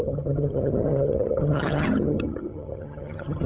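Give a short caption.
A diver breathing through a scuba regulator underwater: bubbling, gurgling exhaled bubbles.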